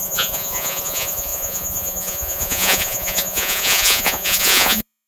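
Rustling of banana leaves being handled and laid on a steel plate, a few rustles around two and a half and three and a half seconds in, over a steady high insect trill. The sound drops out completely just before the end.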